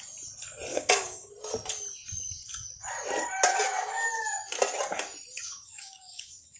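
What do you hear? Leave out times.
Metal spoon clinking and scraping against an aluminium pot in irregular clicks.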